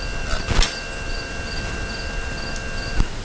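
Outin Nano portable espresso maker's pump humming steadily as it extracts a shot, then cutting off abruptly with a click a little over two and a half seconds in as the extraction finishes. Other short clicks come about half a second in and near the end.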